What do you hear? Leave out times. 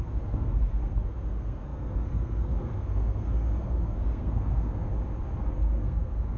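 Car driving on the road: a steady low rumble of road and engine noise.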